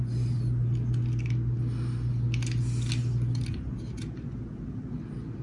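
Light clicks and scrapes of fingers handling a small die-cast toy car, over a steady low hum that cuts off suddenly about three and a half seconds in.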